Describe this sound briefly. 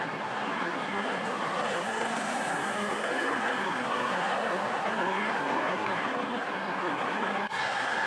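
Diesel multiple-unit trains on the move.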